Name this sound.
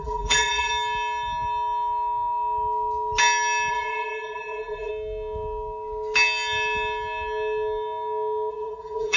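bell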